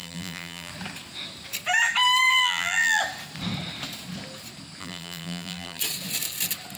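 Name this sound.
rooster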